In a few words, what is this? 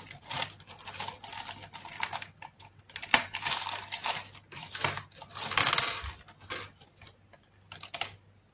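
plastic packaging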